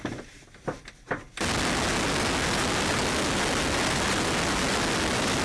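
A few faint clicks and knocks in the glider's cockpit. About a second in, this cuts suddenly to a loud, steady rush of wind buffeting a camera mounted outside on the glider's tail as it takes off under aerotow.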